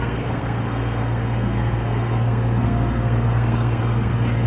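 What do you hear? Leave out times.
Robopac Rotoplat 708 turntable stretch wrapper starting its wrap cycle.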